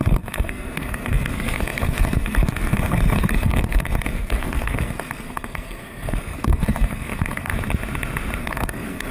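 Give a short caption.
Snowboard sliding fast over packed, rutted snow: a continuous rough scraping of the board on the snow, with wind buffeting the camera's microphone and a few sharp knocks as the board hits bumps.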